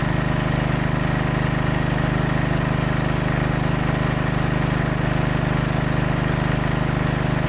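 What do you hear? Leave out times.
Small engine running steadily at a constant speed, with two abrupt cuts where its tone shifts slightly.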